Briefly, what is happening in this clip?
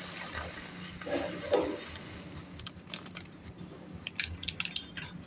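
Dry tapioca pearls (sabudana) rattling and pouring as a small cup is filled from a plastic packet, with the packet rustling.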